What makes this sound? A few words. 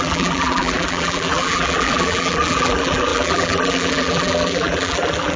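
outboard motor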